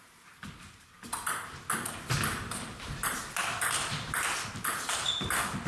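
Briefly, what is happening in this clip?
Table tennis ball clicking off bats and table.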